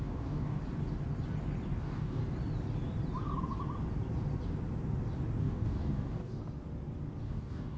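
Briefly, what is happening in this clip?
Outdoor ambience: a steady low background rumble with scattered short bird chirps, three of them clearer than the rest.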